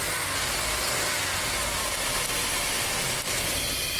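A 1993 GMC Safari's 4.3-litre throttle-body-injected V6 running just after starting, heard close up with the engine cover off. The noise is loud and steady, then drops suddenly about three and a half seconds in. The engine starts and runs on the newly fitted throttle position sensor.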